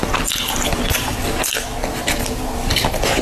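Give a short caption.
Close-miked eating of soft chocolate sponge cake: the cake pulled apart in its plastic tray, bitten and chewed.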